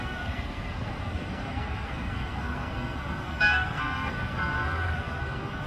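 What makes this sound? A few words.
vehicle horn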